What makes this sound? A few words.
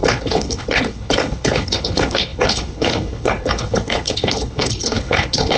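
dripping water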